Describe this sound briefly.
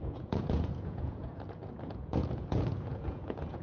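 Aerial fireworks shells bursting.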